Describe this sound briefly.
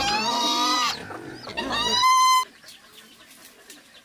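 Helmeted guineafowl calling.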